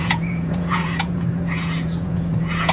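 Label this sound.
slicker brush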